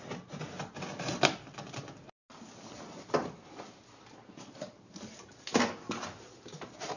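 A knife slicing and scratching along the packing tape on a cardboard box, then the box's cardboard flaps being pulled open with scraping and rustling, punctuated by a few sharp knocks.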